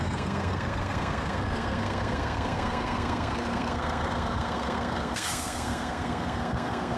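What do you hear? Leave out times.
Diesel fire trucks pulling out of a firehouse.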